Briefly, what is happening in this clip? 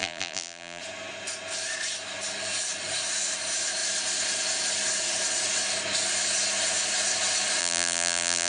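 Wood lathe running while Velcro-backed sandpaper on a steel rod sands the inside of a hollowed wooden tulip: a steady rasping rub over the lathe's hum.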